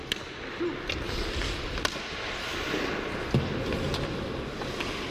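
Ice skates scraping and wind rushing over a player-worn GoPro during hockey play, with several sharp clicks of stick and puck. The loudest knock comes about three and a half seconds in.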